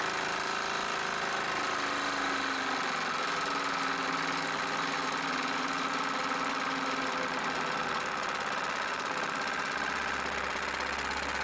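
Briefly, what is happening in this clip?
Mamod SE3 toy steam engine running with a fast, even clicking beat.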